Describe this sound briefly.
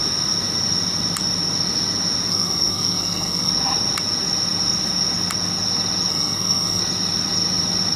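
A steady, high-pitched chorus of night insects such as crickets.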